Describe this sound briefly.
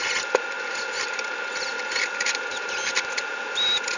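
Scattered small clicks, taps and rustles of hands working a metal shelf mounting rail and its screws and metal drywall anchors against the wall.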